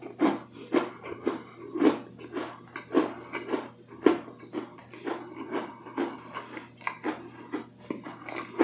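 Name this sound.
chewing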